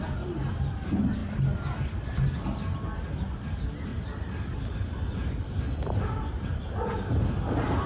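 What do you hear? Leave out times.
Steady, high-pitched chorus of insects in tropical vegetation.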